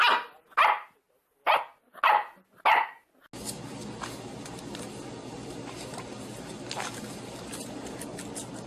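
Shar-Pei puppy barking: six short, sharp barks about half a second apart. They are followed by a much quieter stretch of steady low noise with a few faint light clicks.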